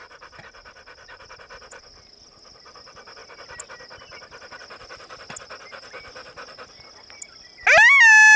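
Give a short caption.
A dog panting fast and steadily, open-mouthed.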